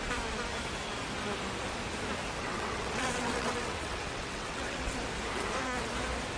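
Asian hornet's wings buzzing faintly in short flights: briefly near the start, again about two and a half seconds in, and once more about five and a half seconds in, each buzz rising and falling in pitch.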